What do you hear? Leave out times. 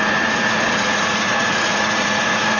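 John Deere 8100 tractor's six-cylinder diesel running under steady load, pulling a John Deere 946 MoCo discbine through standing hay.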